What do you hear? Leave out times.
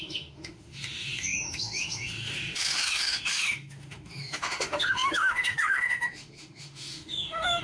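A pair of white-crested laughingthrushes, male and female, calling together in bouts of rapid, jumbled squawking notes, broken by several short pauses.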